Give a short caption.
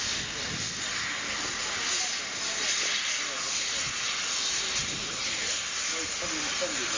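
Great Western steam locomotives in steam, giving off a steady, loud hiss, with people talking faintly underneath.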